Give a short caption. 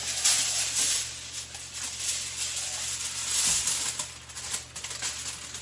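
Aluminium foil being handled and wrapped around food.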